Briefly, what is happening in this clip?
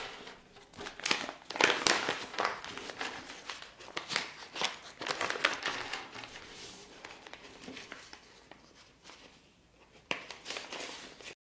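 Sheet of paper rustling and crinkling as it is folded and creased by hand on a wooden tabletop, in irregular strokes.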